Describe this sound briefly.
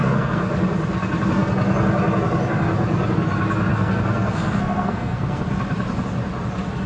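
Ride car's motor running steadily, a low rumble.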